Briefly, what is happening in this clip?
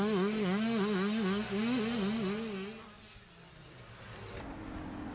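Youth dirt bike engine revving hard on a loose climb, its pitch wavering rapidly up and down as the throttle works.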